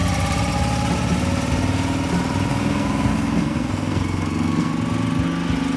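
BMW Isetta bubble car's single-cylinder four-stroke engine running as the car drives off, its note drifting gently up and down with the revs.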